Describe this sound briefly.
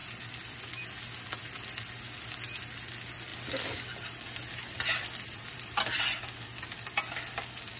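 Vegetables sizzling in a stainless steel sauté pan while metal spoons stir them.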